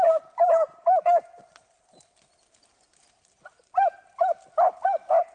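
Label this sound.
beagle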